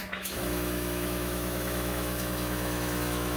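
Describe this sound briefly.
ECM Mechanika V Slim espresso machine flushing water through its E61 group head to cool it. The lever clicks.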